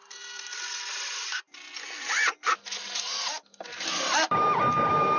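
A cordless drill driving screws into a plywood plate in several short bursts, its motor pitch rising and falling. About four seconds in, a CNC mill starts and runs steadily with a constant high whine.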